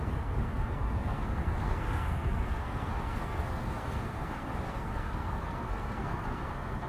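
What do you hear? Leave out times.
Car driving on city roads: a steady rumble of tyre and road noise with engine hum, strongest in the low end.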